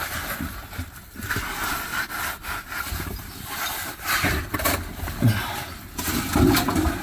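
Loose soil and rubble being prodded and scraped with a pole and falling away into an opening: irregular scraping and rattling with scattered knocks, the loudest knocks coming in the last few seconds.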